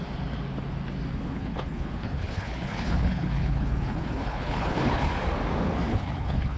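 Road traffic at a junction: van and car engines running as they drive past close by, getting louder from about halfway through as a van pulls past.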